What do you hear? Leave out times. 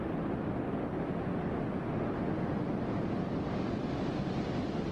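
Roar of a Soyuz rocket's engines after liftoff, heard from the pad as the rocket climbs away.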